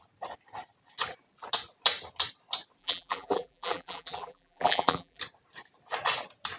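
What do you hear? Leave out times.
Close-miked eating sounds of a man eating beef paya with roti.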